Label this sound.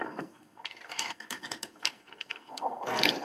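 screwdriver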